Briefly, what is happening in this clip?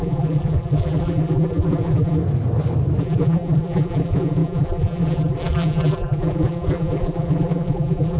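Mine train running through the tunnel, heard from inside a riding car: a loud, steady rumble and rattle, with a few brief sharper clatters now and then.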